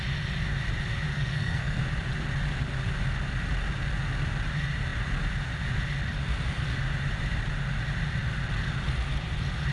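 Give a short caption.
Triumph Daytona 675's three-cylinder engine, fitted with an Arrow exhaust, running steadily at highway cruising speed, mixed with wind noise. The sound stays even throughout, with no shifts or revs.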